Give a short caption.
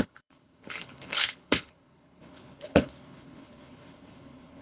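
Small plastic pill bottles being flipped and landing on a hardcover book.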